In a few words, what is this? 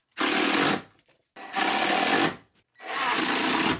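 cordless drill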